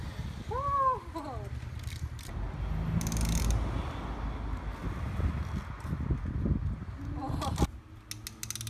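A Wet Head game helmet's spinner dial being turned, clicking rapidly as it ratchets, starting after a sharp knock about seven and a half seconds in. Before that, low rumbling noise.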